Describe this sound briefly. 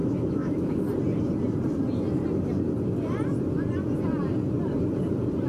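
Steady cabin noise inside a jet airliner descending on approach: a continuous low drone of engines and rushing air.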